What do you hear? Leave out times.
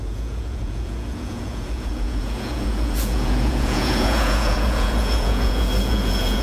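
A freight train's cars rolling past below, the wheels on the rails giving steady high squealing tones.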